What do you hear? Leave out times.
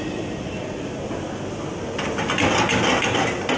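A wooden spatula stirs a green pea filling in a non-stick frying pan while the pan is tossed.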